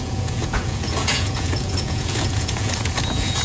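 Busy deli room noise: a steady low hum with a few scattered small clicks and rustles of handling, and a voice coming in right at the end.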